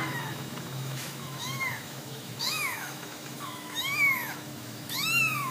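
Young kittens mewing: four short, high-pitched mews, each rising then falling in pitch, the last two the loudest.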